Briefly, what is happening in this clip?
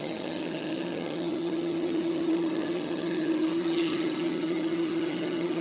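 Boeing 777-300ER's GE90 turbofan engines running, a steady jet drone carrying one strong constant tone.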